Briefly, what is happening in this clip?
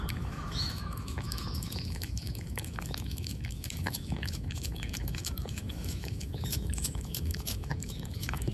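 Stray cats licking and chewing purée from a CIAO Churu squeeze-tube cat treat, with soft wet licking and mouth sounds. Small birds chirp in the background.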